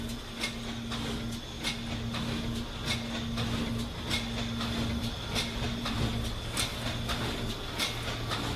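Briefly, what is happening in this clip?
Bartelt pre-made pouch filler/sealer starting up and running at about a hundred bags a minute, with its mechanical drive, chain and clip conveyor making rapid rhythmic clicking and clacking. Under it runs a steady electric hum that breaks off briefly again and again, along with a thin high whine.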